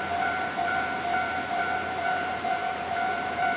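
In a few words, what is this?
train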